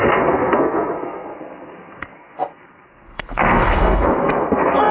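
Two shotgun blasts about three and a half seconds apart, each followed by a long fading echo.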